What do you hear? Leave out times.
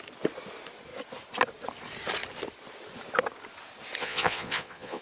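Hiking boots stepping and scuffing on rock: irregular clicks, knocks and short scrapes.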